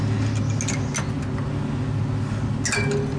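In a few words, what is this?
carburetor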